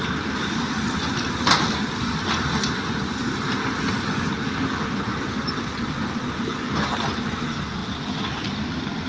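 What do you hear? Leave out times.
Crawler excavators' diesel engines running while digging earth, with scattered knocks of the bucket and stones.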